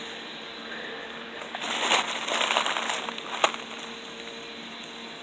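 Papery envelope of a bald-faced hornet nest crinkling as it is handled in a gloved hand, a rustle about one and a half seconds in lasting about a second, then a single sharp click about three and a half seconds in.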